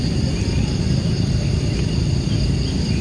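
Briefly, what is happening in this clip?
Steady outdoor chorus of insects chirring in a high, even drone, over a low steady rumble, with a few faint short chirps.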